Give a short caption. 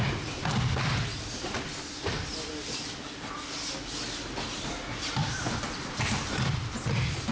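Aikido throws landing on tatami mats.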